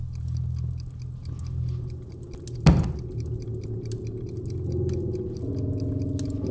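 A burning Bible crackling faintly over a low sustained drone; about two and a half seconds in, a single sharp thud as the book drops onto the stone tile floor. From about four and a half seconds in, higher sustained tones join the drone.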